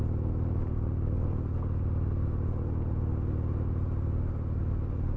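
Harley-Davidson Street Glide's Milwaukee-Eight V-twin running steadily while riding, with some wind noise but no popping or crackling on the mic.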